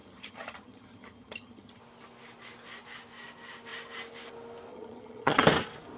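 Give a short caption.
Utensils handled on a table.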